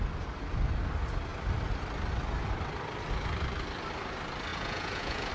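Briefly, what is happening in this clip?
Street traffic.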